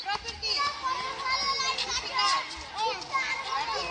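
Children playing: several high-pitched young voices talking and calling out over one another.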